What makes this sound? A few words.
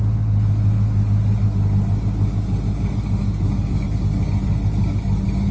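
truck engine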